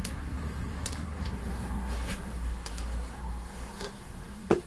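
Light metallic clicks and ticks, irregularly spaced, as a steel camshaft from an Austin Metro automatic is fed by hand into an A-series engine block, its lobes catching on the cam bearings, with one louder clunk near the end. A steady low hum runs underneath.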